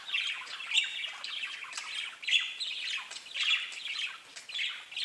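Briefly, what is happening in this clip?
Pet budgerigars (budgies) chirping and warbling without a break, a dense chatter of short calls with frequent sharp, higher chirps standing out.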